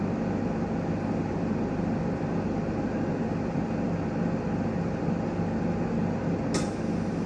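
Newmed Kronos S benchtop steam autoclave running a cycle: a steady mechanical hum with faint steady tones, and one short, sharp click about six and a half seconds in.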